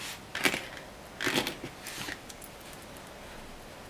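A few short, faint rustles and scratches of hands handling a darning needle and yarn against a cloth doll's crocheted yarn cap, the last of them a little past two seconds in.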